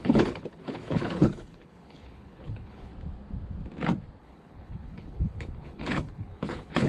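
Cardboard shipping box being handled and slid about: cardboard scraping and rustling against cardboard and the floor, with several knocks. The knocks are loudest about a half and one and a half seconds in and again near the end.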